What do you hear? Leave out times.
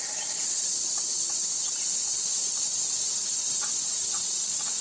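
Scattered small clicks and scrapes from a gloved hand working an oil filter back onto the engine up inside a wheel well, over a steady high-pitched hiss.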